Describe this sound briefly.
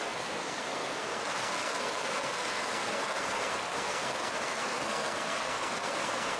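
Shallow, rocky river running over riffles.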